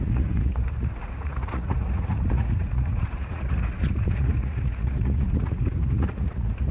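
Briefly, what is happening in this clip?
Wind buffeting the microphone of a hardtail mountain bike rolling downhill over gravel and dirt trail.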